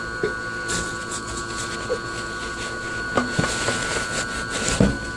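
Light rustling and small knocks of a paper towel and resin vat being handled, over a steady faint whine from a running resin wash-and-cure station. A sharp knock about five seconds in is the camera being bumped.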